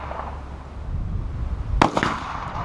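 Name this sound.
rifle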